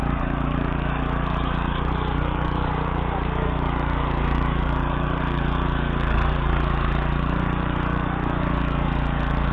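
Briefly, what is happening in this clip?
Walk-behind tiller's single-cylinder petrol engine running steadily under load while its goose-foot cutters churn wet soil.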